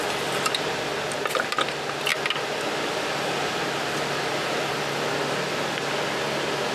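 Hands rummaging in a bowl of water and stainless steel tumbling pins, giving a few small clinks and splashes between about a half and two and a half seconds in, over a steady fan-like hum.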